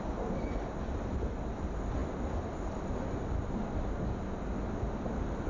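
Express train running along a station platform as it pulls in: a loud, steady low rumble of wheels and coach, heard from the coach's open doorway.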